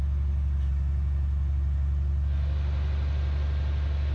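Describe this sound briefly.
Bulldozer's diesel engine running steadily with a deep, even drone.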